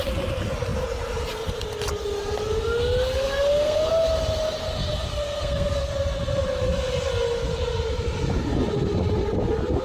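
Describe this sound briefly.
Outdoor tornado warning siren sounding its wail, the signal that a tornado warning is in effect.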